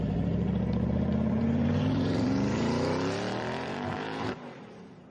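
Car engine revving up, its pitch climbing steadily for about four and a half seconds, then breaking off sharply near the end, leaving a fainter hum.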